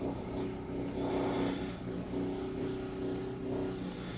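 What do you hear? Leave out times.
A work vehicle's engine running, its pitch stepping up and down as it revs and eases off.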